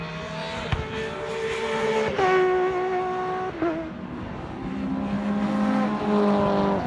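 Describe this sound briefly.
Race cars passing on a circuit heard from trackside, their engines revving up and down through the gears.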